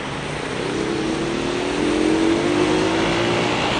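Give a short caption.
Traffic on a rain-wet avenue: a steady hiss of tyres on wet asphalt.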